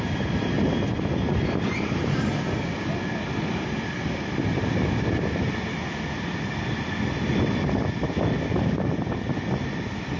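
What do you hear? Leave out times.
Train noise at a station platform: a low rumble that swells and fades irregularly, with a steady high whine above it.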